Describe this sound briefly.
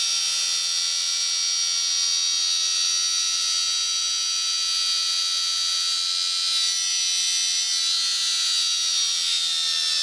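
Small brushed electric motor running steadily, giving a high-pitched whine with brush buzz, its pitch drifting slightly now and then.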